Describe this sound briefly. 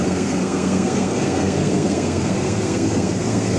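Philippine National Railways diesel train running.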